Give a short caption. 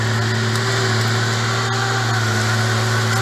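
Diesel engine and hydraulics of a Fabtek FT-133 tracked feller-processor running steadily under load, while the processing head's chain saw cuts through pine logs in four short bursts.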